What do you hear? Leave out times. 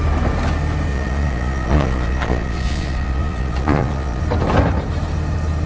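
Natural-gas automated side-loader garbage truck working its lifting arm: the engine and hydraulics run with a steady whine while recycling carts are lifted, dumped and set down in a series of knocks and bangs, with a few short air hisses.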